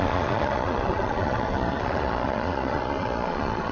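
Steady low hum and hiss of workbench equipment running, with no distinct clicks or knocks; the soldering iron and desoldering wick work quietly.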